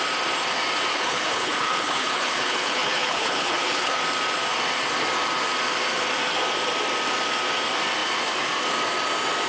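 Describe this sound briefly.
Liectroux LL-305 robot vacuum cleaner running: the steady whir of its suction fan and motors, with a thin high whine over it.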